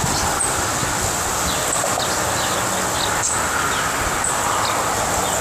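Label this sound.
wind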